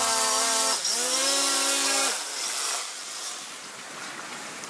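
Quadcopter drone (DJI Phantom type) motors and propellers whining steadily, then dropping in pitch about a second in and stopping a little after two seconds as it is held overhead and spun down. Only a rushing wind noise remains afterwards.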